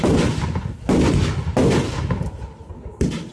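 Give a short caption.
Aerial fireworks shells bursting one after another.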